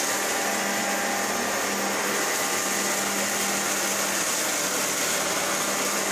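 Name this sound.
vacuum cleaner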